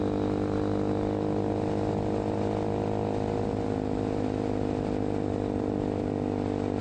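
Hawk 250 motorcycle's single-cylinder four-stroke engine running at a steady cruising speed, an even drone that holds the same pitch throughout.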